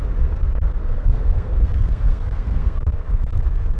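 Wind buffeting the camera microphone while riding, a loud, steady low rumble with no other clear sound.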